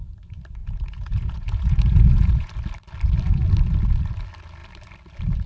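Wind buffeting an outdoor microphone: a low, uneven rumble that comes and goes in gusts, with faint ticks above it.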